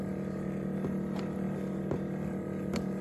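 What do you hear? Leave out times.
Handheld battery milk frother whirring steadily as it whips creamer in a cup.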